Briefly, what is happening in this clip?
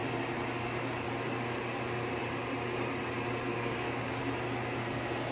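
Steady mechanical hum with a faint hiss: room tone with an appliance running.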